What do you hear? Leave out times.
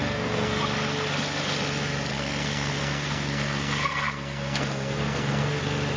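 Komatsu SK510 skid steer loader's diesel engine running steadily as the machine drives and turns.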